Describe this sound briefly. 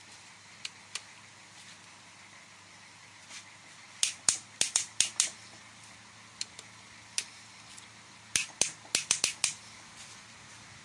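Socket wrench clicking in short irregular groups of sharp metallic clicks as connecting-rod cap bolts are tightened to torque.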